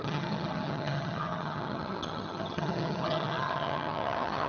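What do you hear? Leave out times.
Volleyballs being struck and bouncing on the court floor of an indoor sports hall, several sharp knocks over a steady babble of voices, all echoing in the large hall.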